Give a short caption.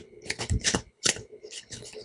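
Handling of a sticker book's stiff paper pages.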